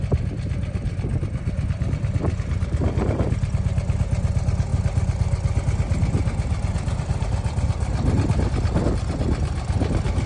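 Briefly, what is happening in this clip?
Harley-Davidson CVO Ultra Classic's 110 cubic inch Screamin' Eagle V-twin idling steadily.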